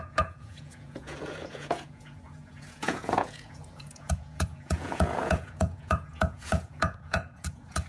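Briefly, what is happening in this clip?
A cleaver chopping sliced lemongrass on a wooden chopping block, a quick steady run of knocks over a low hum.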